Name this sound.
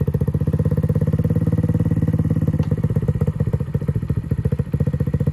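dirt bike engine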